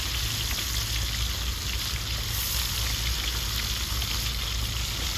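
Pieces of loitta (Bombay duck) fish frying in hot oil in a wide karai: a steady, even sizzle.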